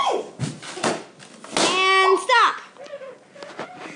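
Latex balloon being squeezed against a padded armchair to burst it without teeth or nails: a sharp snap about a second in, then a louder sharp pop near the middle. Right after the pop a girl's voice cries out, holding a note and then falling.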